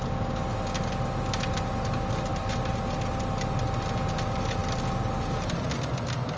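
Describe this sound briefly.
Excavator-carried stone-column vibroflot running: a steady low engine drone with a constant whine and fast, irregular clicking and rattling.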